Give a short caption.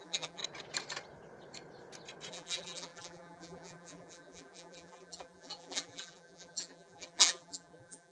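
Scattered metal clinks and knocks of steel implements being handled as a furrow opener is unhitched from a walk-behind tractor and a steel frame harrow is fitted to its hitch.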